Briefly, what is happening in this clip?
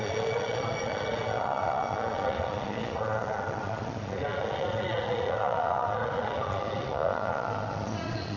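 Seoul Line 2 subway train coming into the station, growing louder. Its electric motor whine falls slowly in pitch as it brakes.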